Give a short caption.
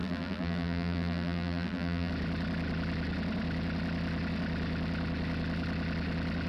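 Yamaha R1 sport bike's inline-four engine breathing through a Graves titanium full exhaust with a short muffler.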